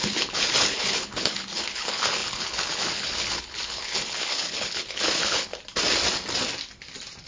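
Clear plastic wrap crinkling as a wrapped bundle of bagged diamond-painting drills is handled and unwrapped, easing off near the end.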